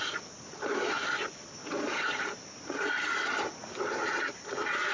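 Jets of milk squirting by hand from a cow's teats into a plastic jerrycan, a short hissing spurt about once a second.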